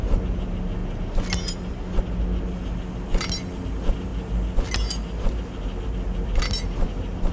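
Light clinks of small hard objects, each with a brief high ring, one every second or two, over a steady low hum.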